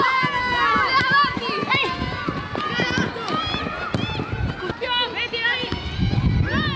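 Short, high-pitched shouted calls from players and the sideline during a women's soccer match, over the sound of players running on the pitch.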